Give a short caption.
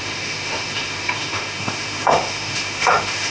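A few clinks and knocks of metal cookware and utensils.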